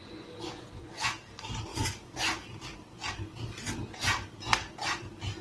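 Rasping scrapes of stirring through hot powdered salt in a heavy-bottomed kadai, about two strokes a second, while curry chickpeas dry-roast and pop in the salt.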